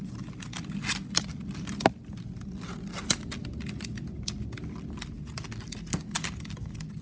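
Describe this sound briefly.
Plastic strapping band being threaded, tucked and pulled tight through a woven piece by hand: irregular small clicks, crackles and scrapes of the stiff plastic strip, with a few sharper clicks, over a steady low hum.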